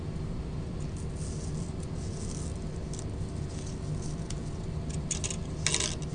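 Light rustling and small clicks of paper and plastic craft pieces handled on a tabletop, with one louder crinkle about five and a half seconds in, over a steady low hum.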